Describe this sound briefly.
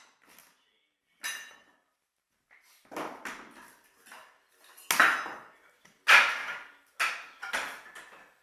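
A pry bar levering stapled hardwood floorboards up off the subfloor: clusters of sharp wooden cracks and knocks with short pauses between them.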